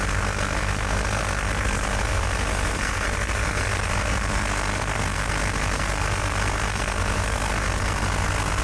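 Steady low rumble with a band of steady humming tones over a hiss, unchanging throughout: vibration of the Orion spacecraft under rocket power during ascent.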